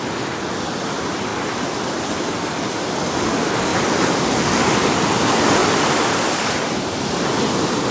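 Ocean surf breaking and washing up a sandy beach, swelling to its loudest about five and a half seconds in and then easing.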